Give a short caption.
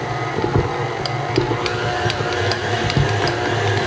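Electric stand mixer running steadily, its dough hook kneading dough in a glass bowl, with light clicks and knocks throughout.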